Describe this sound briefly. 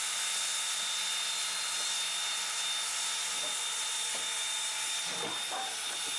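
Norfolk & Western 475, a 1906 4-8-0 steam locomotive, moving slowly past close by with a steady hiss of steam that grows louder as it nears. A thin high steady tone runs under the hiss, and there are a few short metallic knocks.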